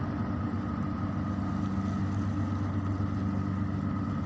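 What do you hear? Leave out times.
Boat engine running steadily with a low, even drone that slowly fades.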